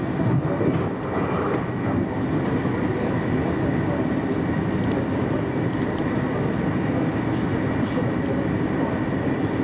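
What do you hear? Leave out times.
Steady running noise of an intercity train travelling at speed, heard from inside the driving cab, with a steady whine running through it and occasional faint clicks.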